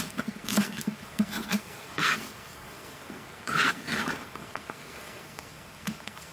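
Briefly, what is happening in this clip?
Irregular scraping and rasping strokes with a few sharp knocks in between, from food being prepared by hand.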